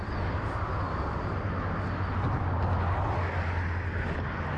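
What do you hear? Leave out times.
Road vehicle noise: an engine running steadily, its low hum shifting in pitch, under a constant rush of road and tyre noise.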